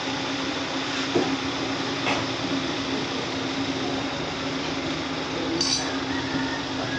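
Workshop background noise: a steady hum with a couple of light metallic clinks.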